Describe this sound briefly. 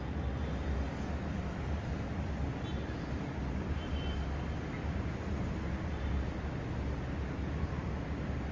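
Steady low rumble of distant heavy city traffic on a multi-lane avenue.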